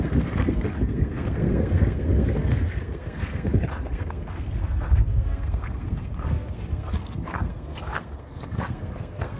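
Outdoor ambience: other people's voices in the background over an unsteady low rumble of wind on the microphone.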